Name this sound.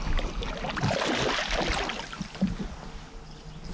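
fish splashing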